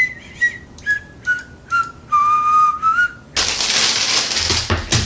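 A man whistling idly: a run of short notes stepping down in pitch, ending on a longer held low note that turns up at the end. About three and a half seconds in, a loud rushing noise lasts about a second and a half.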